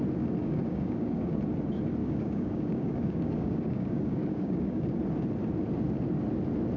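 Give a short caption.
Steady cabin noise inside a SATA Airbus airliner descending on approach with flaps extended: jet engines and airflow along the fuselage making a loud, even, low-pitched noise.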